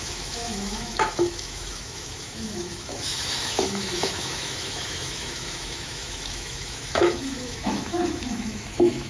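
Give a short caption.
Masala-coated sardines frying in hot oil with curry leaves, giving a steady sizzle. A few sharp knocks of a utensil sound against the pan.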